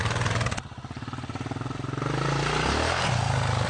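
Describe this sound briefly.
Yamaha XT600's single-cylinder four-stroke engine being ridden hard, revving up and easing off again and again, its pitch rising and falling.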